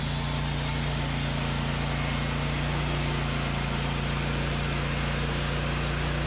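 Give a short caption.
Wood-Mizer portable bandsaw mill running, its engine driving the band blade through a stack of wooden cants.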